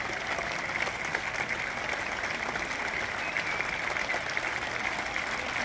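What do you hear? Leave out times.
Large audience applauding steadily at an opera curtain call, a dense mass of overlapping hand claps.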